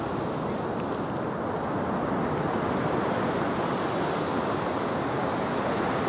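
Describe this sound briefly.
Rough sea surf.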